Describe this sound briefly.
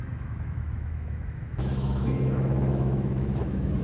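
Road traffic noise from passing cars over a steady low hum.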